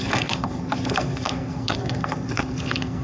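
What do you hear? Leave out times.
Irregular light clicks and rustles of fingers handling a plastic fashion doll's head and hair, working a fitted piece off the hair with a little force, over a faint steady hum.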